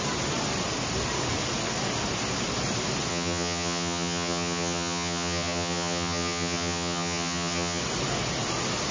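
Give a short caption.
Waterfall pouring into a rock pool.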